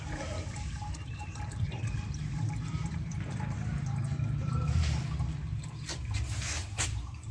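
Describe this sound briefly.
Tap water running from a plastic pipe into a metal kettle, a steady stream splashing as the kettle fills.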